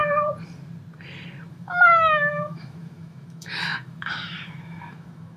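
A woman imitating a cat, meowing twice, each meow falling in pitch, followed by a few short breathy sounds.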